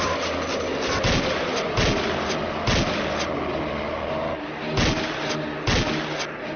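Pistol gunshots, about ten sharp shots fired in two volleys: the first from about one to three and a half seconds in, the second from about four and a half to six and a half seconds in.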